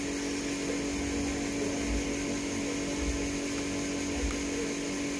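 A steady hum with an even hiss, and one faint click about four seconds in.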